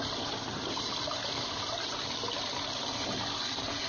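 Tap water running steadily into a Colormaq Pioneer tub washer through its detergent dispenser, splashing as it flushes the washing powder into the filling tub. A short, loud knock comes near the end.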